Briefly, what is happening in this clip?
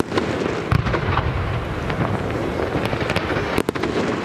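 Aerial fireworks display.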